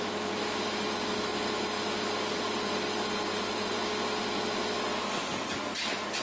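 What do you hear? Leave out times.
ECRM Stingray 52 imagesetter running steadily while it outputs a job to film, a constant hum with a steady whine.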